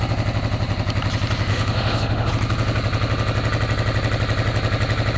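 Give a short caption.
1986 Honda Shadow VT500's V-twin engine idling steadily.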